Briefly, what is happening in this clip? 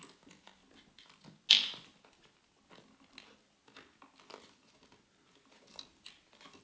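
Close handling of wiring-harness cables and plastic electrical connectors: scattered small clicks, rustles and crackles.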